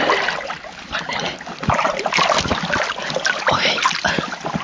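Shallow creek water splashing and sloshing as someone wades and sweeps a dip net through it, a string of small irregular splashes.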